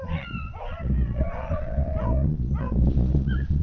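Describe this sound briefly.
A pack of beagles baying and yipping, many dogs' voices overlapping continuously.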